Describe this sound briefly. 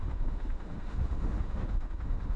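Loud, steady wind noise on the microphone over waves splashing and washing against a small wooden outrigger fishing boat in a rough, choppy sea.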